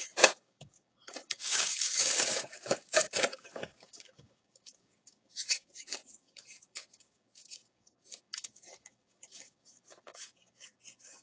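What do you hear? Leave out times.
Hands tearing and crinkling card-box packaging while opening a box of trading cards.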